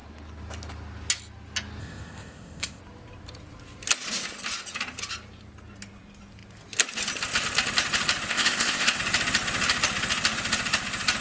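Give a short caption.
Billy Goat Outback brush cutter's 13 HP Honda single-cylinder engine being recoil-started: a few sharp knocks from the pulls.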